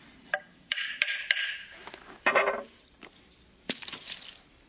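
Dry wooden knocks and clacks as a seasoned tan oak handle blank is handled and set down on a slate board, the loudest knock about two and a half seconds in.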